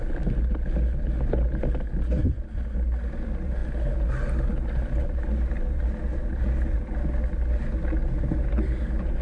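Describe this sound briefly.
Wind buffeting on a mountain bike's action camera and the rattle of the bike riding over rough gravel and concrete track: a loud, steady low rumble with a few scattered knocks.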